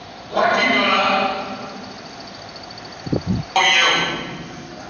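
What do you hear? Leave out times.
A man speaking into a microphone and loudspeaker, in short phrases with long pauses between them.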